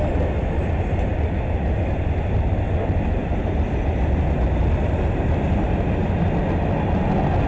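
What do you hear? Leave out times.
Freight train cars rolling past: covered hoppers and boxcars of a long CSX manifest train. Their steel wheels make a steady, loud noise on the rails, heaviest in the low end.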